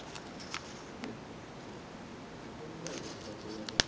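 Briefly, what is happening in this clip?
Origami paper rustling and crinkling in the fingers as it is creased and folded into a box crane.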